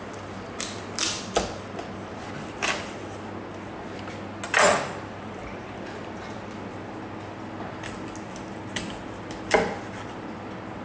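Heavy kitchen knife chopping through a whole salmon and knocking on a wooden cutting board: a series of sharp, irregular knocks, the loudest about four and a half seconds in.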